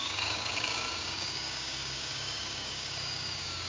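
DeWalt DCD999 cordless hammer drill running flat out in high gear, driving a brake-rotor dyno: a steady high motor whine over a low hum. Near the end the pitch drops as the drill slows under the dyno brake's load.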